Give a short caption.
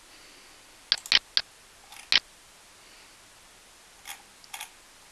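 Computer mouse clicking.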